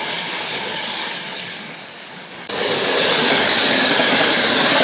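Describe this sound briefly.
An Intercity passenger train rolling past at speed, a steady rail-and-wheel noise.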